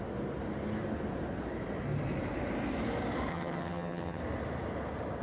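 Steady outdoor din of a large crowd murmuring, mixed with street noise; it swells and brightens briefly around the middle.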